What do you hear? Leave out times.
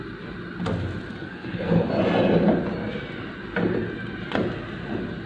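Pancakes frying in oil in a nonstick pan with a steady sizzle, while a silicone spatula scrapes under them and turns them over. Several light taps of the spatula against the pan come through.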